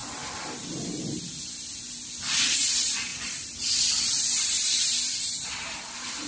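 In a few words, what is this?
hiss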